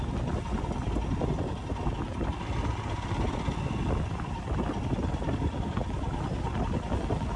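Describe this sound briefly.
Royal Enfield Himalayan 411 single-cylinder motorcycle engine running on the move, with wind and road noise, heard from the rider's seat.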